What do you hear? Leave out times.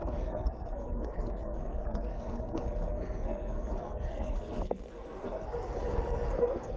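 Wind buffeting the microphone of a camera on a cyclocross bike at racing speed, over a steady rumble and scattered small rattles as the bike rides over rough grass.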